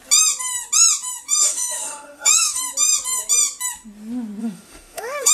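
Rubber squeaky toy squeaked over and over, about three squeaks a second, each one rising and falling in pitch. There is a short break a little after the middle, filled by a brief low sound, before the squeaking starts again near the end.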